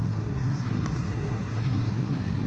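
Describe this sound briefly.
Diesel engines of road-building machines, a road roller and a motor grader, running at a distance.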